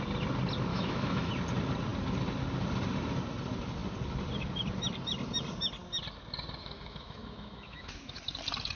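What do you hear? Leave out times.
Tractor engine running steadily as the tractor-mounted wheat reaper cuts, fading as it moves away, with a few short high chirps.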